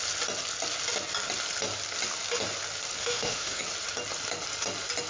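Chopped onions and green chillies sizzling in oil in a stainless steel pot as they sauté, with a metal spatula scraping and clicking against the pot in irregular strokes as they are stirred.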